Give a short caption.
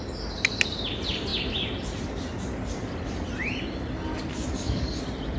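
Many birds calling together: quick high chirps and short rising whistles, over a steady low background rumble.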